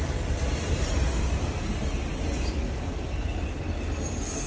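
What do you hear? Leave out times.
Freight train of enclosed autorack cars rolling past a level crossing at speed: a steady, continuous rumble of wheels on rails, heard from inside a car's cabin.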